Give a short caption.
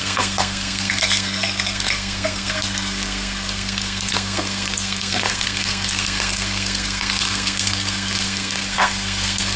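Diced pork for sisig sizzling steadily as it fries in a nonstick frying pan.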